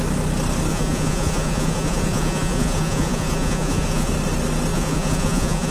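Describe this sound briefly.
Jeep Grand Cherokee's 3.0-litre OM642 V6 common-rail diesel idling steadily.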